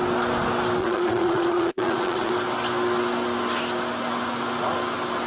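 Steady rush of air and fan hum from data-center server fans and air handling in a sealed hot aisle, with two low steady tones under the noise. The server fans are turning slowly. The sound cuts out for an instant about one and a half seconds in.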